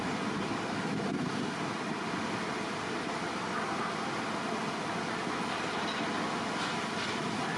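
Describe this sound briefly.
Steady rushing noise of a fire scene: fire-engine machinery and water jets from a turntable ladder's monitor.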